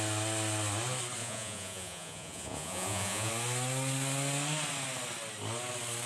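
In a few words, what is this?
chainsaw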